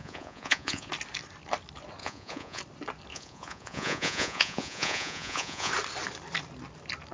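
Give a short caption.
Close-up crunching and chewing of crispy roast pork belly (lechon belly) crackling.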